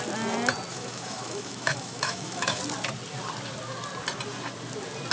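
Hotteok frying in shallow oil on a flat griddle, sizzling steadily, with a metal spatula clicking against the griddle every half second or so as the pancakes are worked.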